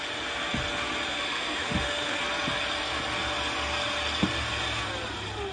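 Electric winch paying out cable as the toy hauler's heavy rear ramp door lowers, with a steady motor whine and a few small knocks. The whine falls in pitch and dies away near the end as the winch stops.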